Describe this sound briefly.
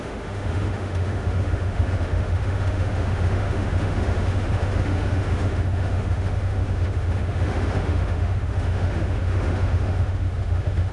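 Tofaş saloon's engine idling steadily, heard from inside the cabin as a constant low drone, with rain pattering on the car's body and windows.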